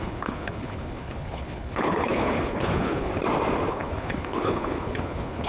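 Tennis balls being struck and bouncing in an echoing indoor tennis hall: a few sharp knocks over the hall's background noise. An abrupt rush of broad noise starts about two seconds in and comes again near the end.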